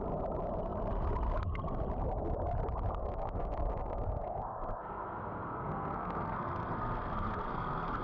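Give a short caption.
Waterfall and plunge-pool water heard underwater on a GoPro: a muffled, gurgling rush with the high sounds cut away.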